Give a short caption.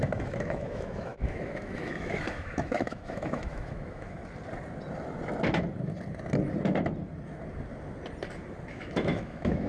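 Skateboard wheels rolling over asphalt and concrete, with repeated sharp clacks and knocks as boards hit the ground.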